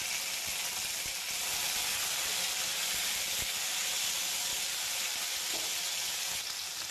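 Chopped tomatoes, garlic and green chillies sizzling steadily in hot oil in a non-stick pan as they are stirred with a silicone spatula, with a few light knocks of the spatula against the pan.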